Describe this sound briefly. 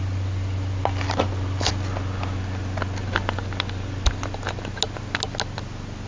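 Old four-blade ceiling fan running, its quiet motor giving a low steady hum. Irregular sharp clicks and ticks sound over it.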